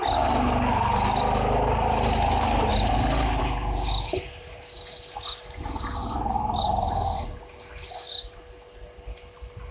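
African elephant calling: a long, rough roar with a deep rumble lasting about four seconds, then a shorter second call a couple of seconds later. Birds chirp over a faint steady hum.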